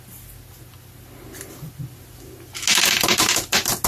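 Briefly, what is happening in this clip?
Hands handling and working apart a cordless drill's hard plastic housing.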